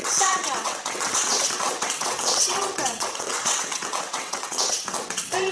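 Indistinct voices over fast, irregular tapping and clicking that starts abruptly just after the beginning, with a louder voice near the end.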